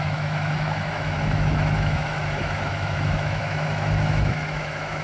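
Ford farm tractor engine running steadily at low speed while the tractor drives slowly.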